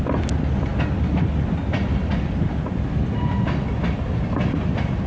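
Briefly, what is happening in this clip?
Freight train of covered hopper cars rolling past: a steady low rumble with irregular clicks and clanks of wheels over rail joints, and a couple of brief faint squeals.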